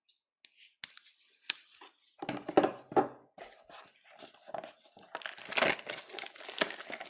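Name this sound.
card box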